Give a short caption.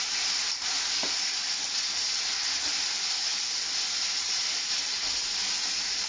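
Tomatoes and green chillies sizzling loudly as they hit hot oil with cumin.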